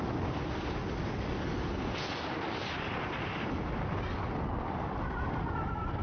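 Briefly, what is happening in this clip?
Loud wind rushing over the camera microphone from the airspeed of a fast speedflying descent, surging louder several times.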